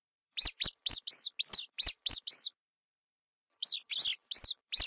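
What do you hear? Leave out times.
Rat squeaks from a stock recording: short, very high chirps, each a quick rise and fall in pitch, coming in rapid runs of two to six with silent gaps between the runs.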